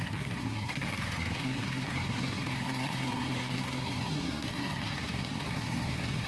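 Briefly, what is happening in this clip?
Small engine of a two-wheel walking reaper running steadily as the machine is driven up a ramp.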